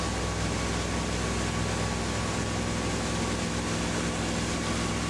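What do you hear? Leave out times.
Motorboat engine running steadily at speed while towing an inflatable tube, a constant low hum under the rush of wind and churning water.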